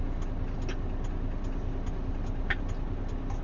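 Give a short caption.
Hino Profia heavy truck's diesel engine running steadily on the road.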